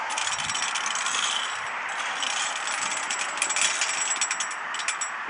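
Metal claws of a Freddy Krueger bladed glove scraping and clattering along a shop window and its ledge, in rapid rattling runs of a second or two with brief breaks.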